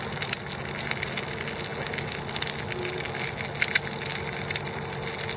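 Campfire crackling, with irregular sharp pops and snaps, over a faint steady drone.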